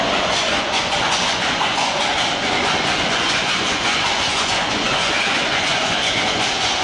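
Matterhorn Bobsleds roller coaster car rattling along its steel track, heard from on board: a loud steady rumble full of rapid clicks.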